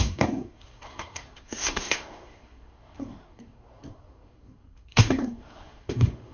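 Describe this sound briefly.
Spring-loaded vacuum desoldering pump (solder sucker) being cocked and fired to pull molten solder off circuit-board joints: several sharp clicks and snaps.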